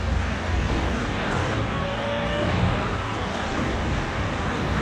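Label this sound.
car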